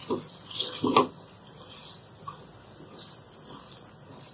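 Spatula stirring chickpeas in a metal pan: a few soft scrapes and knocks, the loudest about a second in, over a faint steady high hiss.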